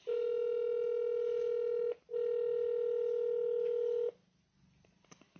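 Cordless phone on speaker sounding a steady telephone tone twice, about two seconds each with a brief break between, then a few faint clicks near the end.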